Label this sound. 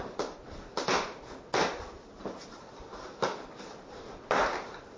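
packing paper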